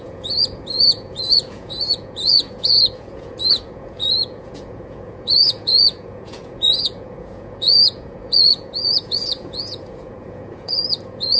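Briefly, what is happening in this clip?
Young pigeon squab peeping.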